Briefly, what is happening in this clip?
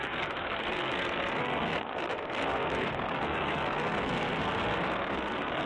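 Airflow buffeting the microphone of a handheld camera during paraglider flight.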